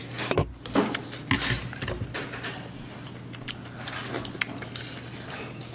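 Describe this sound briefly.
Metal chopsticks and spoons clicking and clinking against stainless-steel rice bowls and dishes during a meal, with eating sounds. A steady low hum runs underneath.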